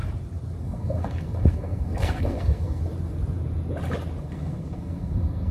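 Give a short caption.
Muffled underwater sound in a swimming pool.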